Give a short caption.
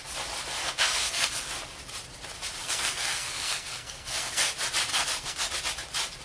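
Paper towels scrubbing over rough concrete in quick rasping strokes, wiping up degreaser and spilled motor oil.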